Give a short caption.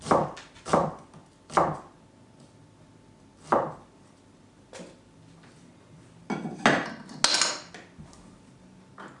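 A cleaver chopping an onion on a wooden chopping block.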